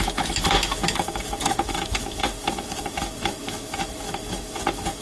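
A screwdriver backing a small screw out of a door chime's motor mount: a run of light, irregular clicks and ticks, with one sharper click about half a second in.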